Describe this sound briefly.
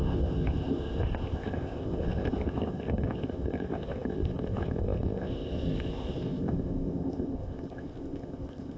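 Scuba regulator breathing underwater.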